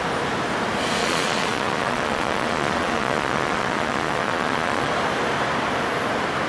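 Steady road-traffic noise from a city bus and lines of cars moving slowly on a busy multi-lane road. A brief hiss about a second in.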